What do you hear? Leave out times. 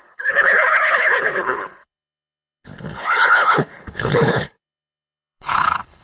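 Horse neighing: four whinnies with short gaps between them, the last one short.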